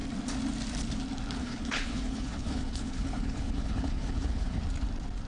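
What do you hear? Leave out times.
Steady low rumble of riding noise picked up by a bicycle-mounted recorder: tyres on the road and vibration, at an even level throughout.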